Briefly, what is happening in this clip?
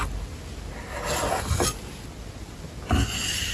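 Knife cutting through the crisp, buttery shortcrust of a strawberry tart on a wooden board.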